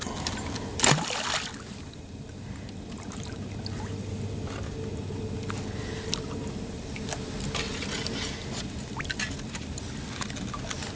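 Pond water sloshing and dripping as a person wades and lifts plastic duck decoys out of the water, with scattered small drips and splashes and one sharper knock about a second in.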